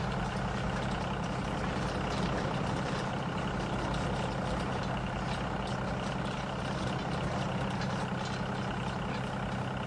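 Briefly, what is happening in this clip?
Small motor of a DIY model tractor running steadily, spinning a rotary broom head so its straw bristles scrape over the road surface.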